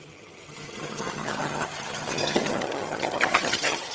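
Liquid poured into a stainless-steel DIY CO2 reactor canister, then the citric acid mix inside fizzing hard and foaming over the rim, a hiss full of small crackles that swells from about a second in.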